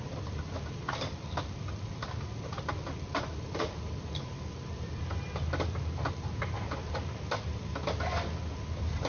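Irregular clicks and clacks of the plastic parts of an Epson L210 inkjet printer being handled and fitted by hand, with a few sharper knocks, over a low steady hum.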